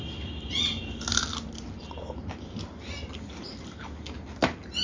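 Chewing and fingers working rice on a metal plate, with short high chirps from an animal in the background several times and one sharp click a little after four seconds in.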